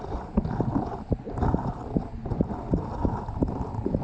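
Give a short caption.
Muffled underwater sound from a camera submerged inside a hinaki eel net: a dense run of irregular knocks and thumps over a low rumble, as eels move about and bump the net and the camera.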